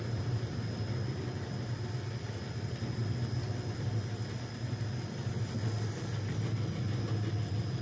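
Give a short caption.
Industrial plastic shredder running steadily while its cutter shafts chew through nylon fishing net: a constant low drone with a faint steady high whine over it.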